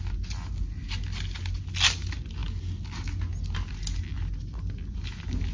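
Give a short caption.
Hook-and-loop strap on a child's ankle-foot orthosis (AFO) brace being pulled and fastened: short ripping and rustling sounds.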